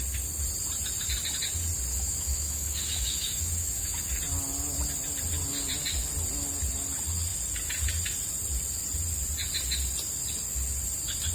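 Insects droning steadily at a high pitch, with shorter bursts of chirping that recur every second or two.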